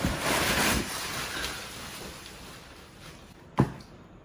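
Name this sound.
packaging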